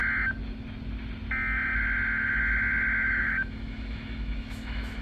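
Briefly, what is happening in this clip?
A Midland NOAA weather radio's speaker sounding the Required Weekly Test.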